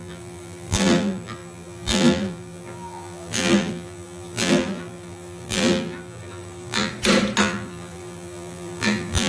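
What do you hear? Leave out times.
Hammer blows on hot steel at the anvil horn, fullering a sea turtle's flippers.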